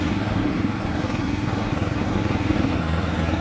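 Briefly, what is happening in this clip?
MV-22 Osprey tiltrotor hovering in helicopter mode: its two proprotors give a steady, deep, rapidly pulsing throb over the whine of its engines.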